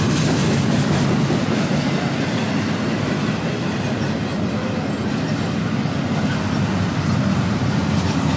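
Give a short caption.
Norfolk Southern double-stack intermodal freight cars rolling past close by, a continuous rumble and rattle of steel wheels on rail.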